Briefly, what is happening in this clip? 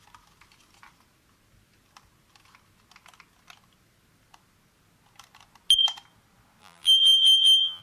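The hard plastic case of a First Alert CO605 carbon monoxide alarm is handled and turned over, giving scattered sharp clicks and taps.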